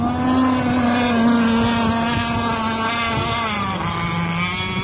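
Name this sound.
RC boat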